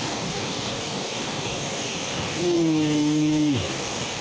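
Steady rushing of river water. About two and a half seconds in, a single held call lasts about a second, its pitch dropping as it ends.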